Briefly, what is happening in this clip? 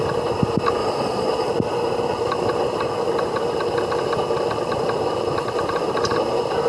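Steady background hum and hiss with a few sharp clicks or snaps scattered through it.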